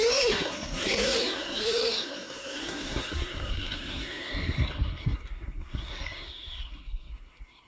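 Electric ducted-fan motor of a T-45 model jet, a motor taken from a HobbyKing Stinger 64 mm EDF and run on a 4S LiPo, whining in throttle blips. Its pitch rises and falls in several quick swells, then settles into longer, lower, steadier runs as the model taxis, with a low rumble underneath.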